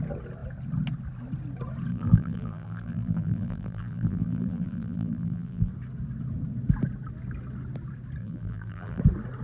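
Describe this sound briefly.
Muffled underwater sound picked up by a snorkeler's submerged camera.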